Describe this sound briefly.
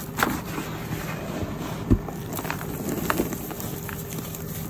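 Hands crushing and crumbling clumps of dry, dusty purple powder, with an irregular run of soft crunches, crackles and sharper snaps as the clumps break apart.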